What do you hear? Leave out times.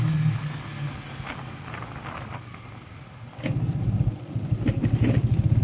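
Motorcycle being ridden, its engine running under the rush of riding on a rough concrete lane.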